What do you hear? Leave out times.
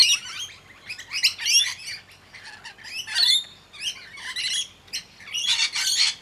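A flock of rainbow lorikeets calling with many short, irregular chattering calls while feeding on the ground.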